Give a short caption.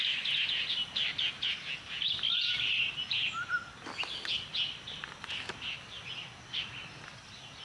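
Many small birds chirping and twittering at once.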